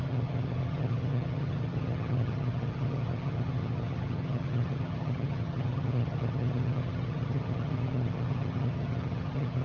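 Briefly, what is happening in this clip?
Light aircraft's piston engine and propeller droning steadily at one low pitch, heard from inside the closed cockpit, with even rushing noise under it.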